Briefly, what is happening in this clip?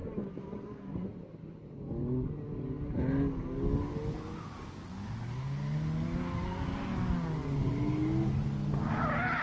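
BMW E36 competition car's engine revving hard, its pitch rising and falling again and again as the driver works the throttle, with tyres squealing as the car slides.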